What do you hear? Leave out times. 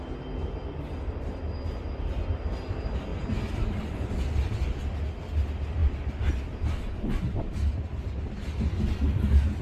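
A train rolling past: a heavy low rumble of the cars with wheels clicking over rail joints.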